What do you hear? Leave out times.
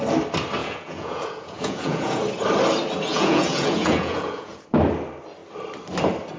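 Knocking and scraping as a long flexible fish bit is worked up through an electrical box opening into a drywall cavity, the bit rubbing and bumping against the wall and framing inside.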